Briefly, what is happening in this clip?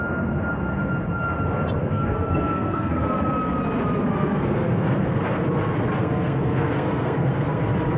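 Boeing 737 MAX 10's CFM LEAP-1B turbofan engines on departure: a loud, steady jet roar with a high whine that slowly falls in pitch.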